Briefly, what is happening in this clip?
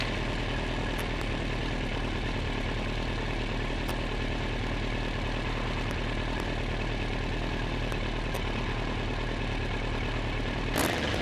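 Motorcycle engine running steadily at low road speed, heard from an onboard camera on the bike.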